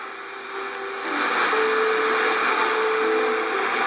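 Shortwave AM reception through an Icom IC-R8500 receiver's speaker: a hiss of static that swells about a second in, under a steady held tone that moves to a higher note about halfway through.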